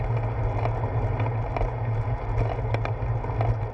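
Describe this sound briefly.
Bicycle rolling along a wet concrete path, heard through a handlebar-mounted GoPro Hero 4: a steady heavy rumble with frequent small rattling clicks from the bumps passing up through the handlebars.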